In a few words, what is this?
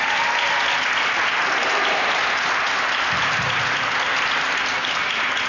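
applause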